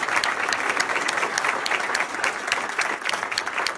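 Audience applauding: many people clapping steadily and loudly.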